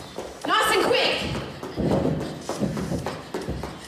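Quick, irregular footfalls of someone sprinting in place with high knees on a foam exercise mat. A brief voiced call comes about a second in.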